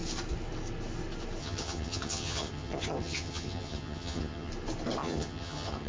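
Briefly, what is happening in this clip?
Hands handling and opening a cardboard trading-card box: scattered short rubs, scrapes and taps of cardboard sliding and being set down on a table.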